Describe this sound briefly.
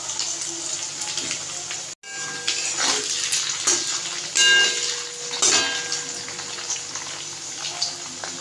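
Batter-coated chicken pieces deep-frying in hot oil in a steel kadhai: a steady crackling sizzle, with a few sharp metal knocks against the pan.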